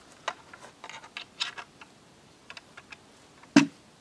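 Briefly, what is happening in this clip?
Scattered small clicks and taps of a hand tool working the adjustable cheek piece on a shotgun stock, shifting it sideways by a few millimetres to change the cast.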